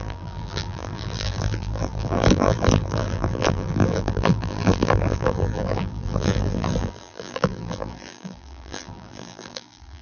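Handling noise from a camera being set up and positioned: rubbing and scraping, with several sharp knocks about two and a half to four seconds in. It goes much quieter after about seven seconds.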